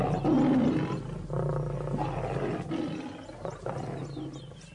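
A pride of lions snarling and growling as they fight over a kill, in loud irregular bursts that die away near the end.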